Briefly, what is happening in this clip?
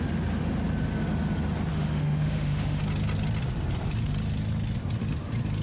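Air-cooled VW flat-four engine, which the driver thinks is a 1776, heard from inside the Beetle's cabin while driving.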